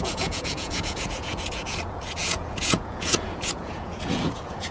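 Rapid hand scrubbing of a dirty steel secateur blade with a small abrasive, scraping strokes several times a second that thin out to a few separate strokes in the middle. The grime is being rubbed off the blade of a pair of anvil secateurs before it is sharpened.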